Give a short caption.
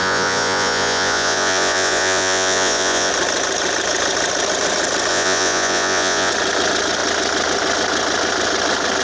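Ford Mondeo Mk3 2.0 TDCi four-cylinder common-rail diesel idling steadily on freshly repaired Delphi injectors. It has an even, fast diesel ticking, and the engine speed does not change.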